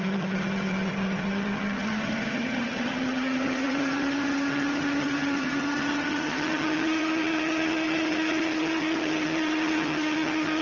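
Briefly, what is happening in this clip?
Yamaha sportbike's inline-four engine pulling hard under way, with a steady rush of wind noise.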